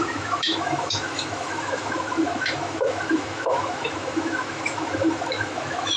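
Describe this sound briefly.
Spatula stirring a thick, wet vegetable masala in a wok, giving faint, irregular clicks and taps against the pan with soft wet squelching of the simmering mixture.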